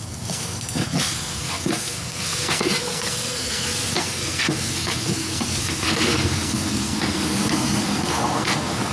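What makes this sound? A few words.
stir-frying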